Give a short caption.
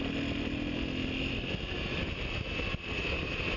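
Motorcycle engine running at track speed, heard from a camera on the bike under heavy wind buffeting, the engine note drifting up and down a little through the corners.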